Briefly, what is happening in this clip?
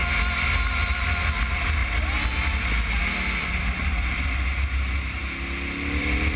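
KTM 990 Adventure's V-twin engine running at road speed, its pitch rising and falling several times with the throttle through the curves, over a heavy low wind rumble on the microphone.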